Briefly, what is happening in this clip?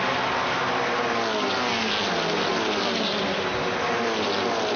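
A pack of TCR touring cars, turbocharged 2.0-litre four-cylinders, passing one after another at racing speed, several engine notes overlapping and rising and falling in pitch.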